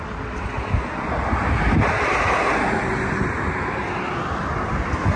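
Road traffic on a multi-lane highway, a steady tyre-and-engine rush that swells as a vehicle passes a little before the middle, with a few short low thumps on the microphone.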